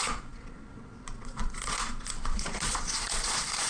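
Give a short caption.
Hockey card pack wrappers being torn open and crinkled, with cards being slid and shuffled in hand, in irregular bursts of rustling with short pauses.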